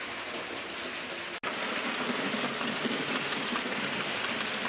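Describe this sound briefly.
Hornby OO gauge A4 model steam locomotives hauling carriages around a model railway, a steady running noise of wheels on the rails and the small motors.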